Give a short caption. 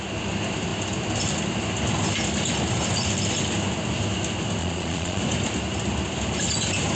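Interior of a city bus driving along a snow-covered street.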